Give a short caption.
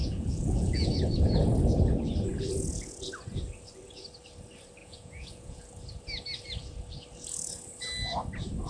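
Wild birds calling: short high trills repeat several times.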